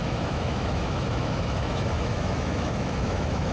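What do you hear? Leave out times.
Water rushing down the stepped stone spillway of New Croton Dam: a loud, steady rush with a strong low rumble.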